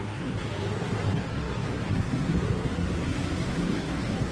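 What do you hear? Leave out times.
Wind buffeting the microphone over the low rumble of a distant CC 201 diesel-electric locomotive pulling out with its train, the rumble slowly growing louder.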